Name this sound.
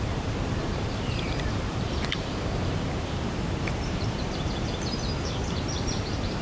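bird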